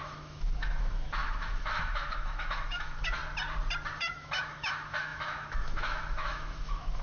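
A flock of wild turkeys calling: many short calls in quick succession, overlapping, some with a quick drop in pitch.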